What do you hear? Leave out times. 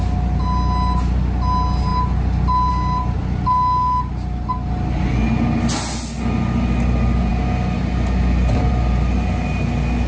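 Rollback truck's engine running steadily, with several sharp hisses of air brakes.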